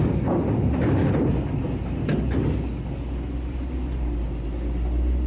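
Truck engine running as it drives off the ferry ramp, with a deep steady drone that firms up about halfway through. A sharp clank comes about two seconds in. The truck clears the ramp without scraping.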